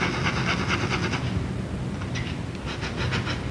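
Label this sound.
paintbrush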